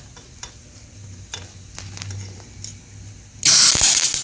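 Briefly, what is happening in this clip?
Welder laying three short tack welds: three bursts of arc crackle.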